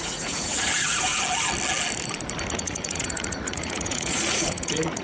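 Spinning reel's drag clicking rapidly as a hooked salmon runs and pulls line, densest from about two to four seconds in.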